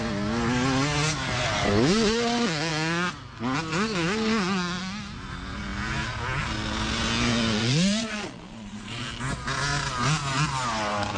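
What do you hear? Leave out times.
Small youth dirt bike engines revving as the bikes ride past one after another, the pitch climbing and dropping repeatedly as the riders throttle up and back off.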